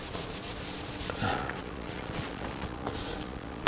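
A cloth rubbing against a chalkboard as chalk writing is wiped off, followed near the end by a few sharp taps of chalk on the board as writing begins.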